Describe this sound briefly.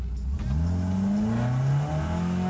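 Off-road 4x4 engine revving hard under load, climbing a steep track.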